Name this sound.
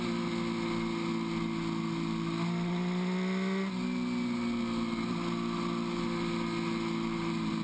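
motorcycle engine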